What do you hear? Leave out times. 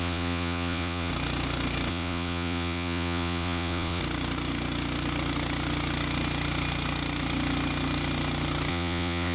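Timbery M120 portable band sawmill running steadily, its small petrol engine driving the band blade through a pine log.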